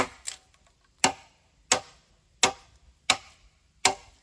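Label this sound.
hand tool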